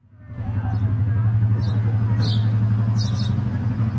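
A steady low engine hum fades in over the first half second and holds, with a few short high chirps about once a second.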